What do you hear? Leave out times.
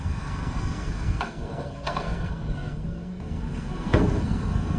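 A steady low rumble of outdoor background noise, broken by several sharp knocks.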